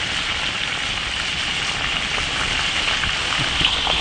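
A bighead carp head frying in hot oil in a wok, the oil sizzling with a steady crackling hiss.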